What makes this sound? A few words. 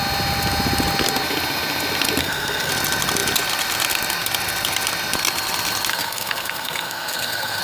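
screwdriver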